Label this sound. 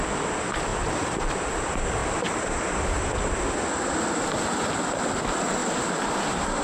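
water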